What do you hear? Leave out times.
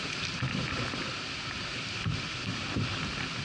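Kayak moving through floodwater: water splashing and lapping at the hull and paddle strokes dipping in, with scattered small knocks over a steady hiss.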